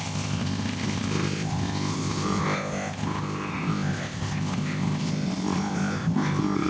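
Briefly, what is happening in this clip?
Several 150 cc-class motocross dirt bikes racing past, their engines revving up and down as they pass and fade, over the chatter of a crowd.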